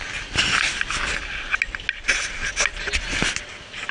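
Busy shopping-mall crowd ambience, a steady murmur of voices and footsteps in a large echoing hall, overlaid by rubbing and several sharp knocks from handling of a hand-held camera as it is turned and carried.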